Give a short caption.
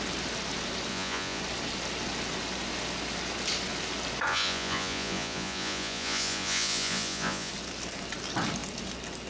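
Tamarind and onion curry sauce bubbling and sizzling steadily in a nonstick wok, its spice powder cooking in. Now and then a utensil clinks or knocks against the pan.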